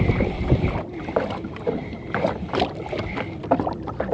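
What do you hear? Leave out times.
A small spinning reel (HE 1000) cranked in stretches during a lure retrieve: a thin high whir that starts and stops, over small splashes and knocks of water against a wooden outrigger boat.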